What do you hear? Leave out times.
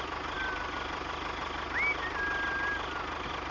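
An engine running steadily at idle with a fast, even knock. A few short rising chirps sound over it.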